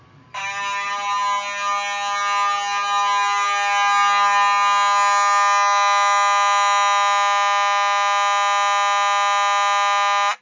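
A pull station's handle clicks as it is pulled, then a Simplex 9217 horn/strobe sounds one steady horn tone for about ten seconds and cuts off suddenly, following the California code pattern. It is fed filtered DC through a DC-to-DC filter, so its tone is clean and much less raspy than on full-wave rectified current.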